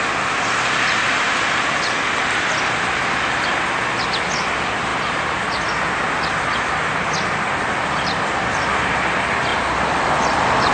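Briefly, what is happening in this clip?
JR West 113-series electric train pulling away and rolling toward the microphone.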